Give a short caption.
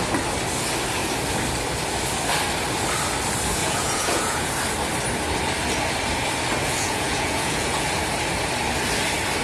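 Belt-driven metal-spinning lathes running steadily while aluminium pots are spun on them, a continuous mechanical clatter with occasional sharp metal knocks.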